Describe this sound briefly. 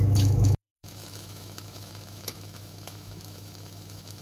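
Wire whisk stirring liquid in a metal pot.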